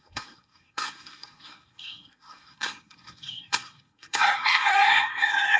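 A rooster crows loud and long, starting about four seconds in and falling in pitch at the end. Before it, a machete chops into a tree branch several times with sharp knocks.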